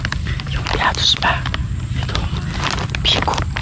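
Crunchy snack chips being chewed close to the microphone, mixed with the crinkle of the plastic snack bag: a steady run of sharp crackles and clicks.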